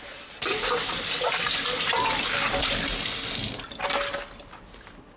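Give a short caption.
Kitchen tap running into a stainless steel sink while a stainless pot is rinsed, in two stretches.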